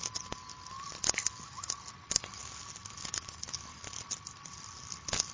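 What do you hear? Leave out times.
Screwdriver undoing the screws of a Samsung ST-K40 radio cassette player's plastic back cover, sped up: a quick run of sharp clicks and scrapes over a hiss and a faint steady tone.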